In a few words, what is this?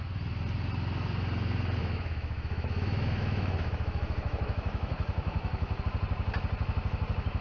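UTV engine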